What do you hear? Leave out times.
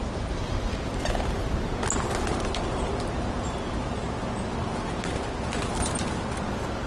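Backyard ambience: a steady low background noise with a few faint, very short high bird chirps and scattered small clicks.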